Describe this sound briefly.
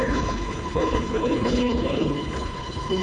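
R188 subway train running into an elevated station on the 7 line.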